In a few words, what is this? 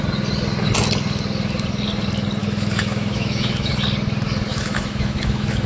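engine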